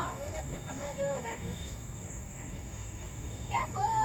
Wilshire Park, Gainesville, GA USA - The Playground
Children playing at a city park playground. Some cars occasionally drifting past.
7 August, 19:50